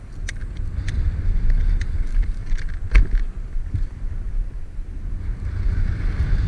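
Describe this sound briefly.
Skiing downhill: a steady rumble of wind buffeting the camera's microphone over the hiss and scrape of skis on snow, with a few sharp knocks.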